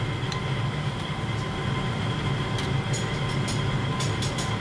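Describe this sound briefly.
Steady low roar of a wok's gas burner with a faint steady whine above it, and a few sharp clicks of a metal spatula against the wok and the bowl as fried rice is packed into the bowl.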